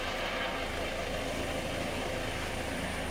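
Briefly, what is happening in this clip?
Eurocopter EC135 T2i rescue helicopter running on the ground, its twin turboshaft engines, main rotor and Fenestron tail rotor making a steady loud noise.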